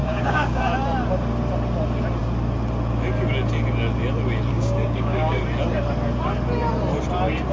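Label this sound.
bus engine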